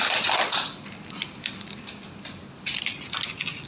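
Small group applauding, the clapping dying out within the first second, followed by a few scattered taps.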